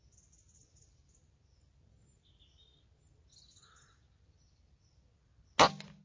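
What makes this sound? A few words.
air rifle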